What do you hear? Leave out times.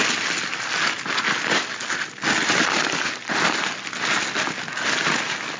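Bubble wrap crinkling and rustling as it is handled and pulled about, with irregular sharp crackles throughout.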